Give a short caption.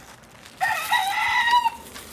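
Roosters crowing: four crows spread through the span.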